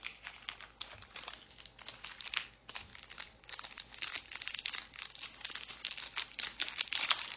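Foil trading-card pack wrappers crinkling and tearing as they are handled and ripped open, a dense crackle that is loudest about halfway through to near the end.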